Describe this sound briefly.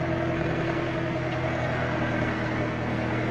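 International 125E crawler loader's engine idling steadily.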